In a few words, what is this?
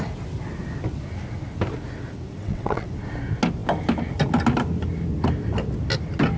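metal parts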